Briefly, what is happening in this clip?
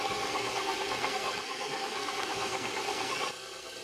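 KitchenAid stand mixer running, its beater mixing softened butter and cream cheese in the steel bowl.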